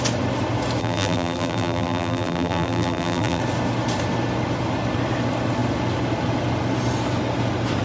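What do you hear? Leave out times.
Steady low hum and background noise in a kitchen while a pot of beef and onion simmers in broth.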